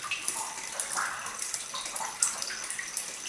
Andenne, Belgique - Underground mine
Short soundscape of an underground mine. Rain into the tunnel and reverb.
Andenne, Belgium, 25 December 2018, 16:00